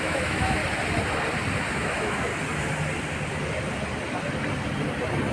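Steady rushing of fast mountain water, an even roar with no breaks, with faint voices of people mixed in.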